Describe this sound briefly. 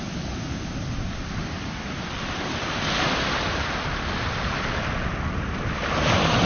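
Small waves breaking and washing up a sandy beach.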